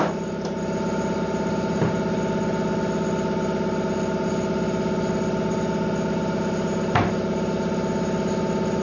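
Air compressor running steadily with an even pulse, refilling its tank for a pneumatic stapler. A few short knocks sound over it.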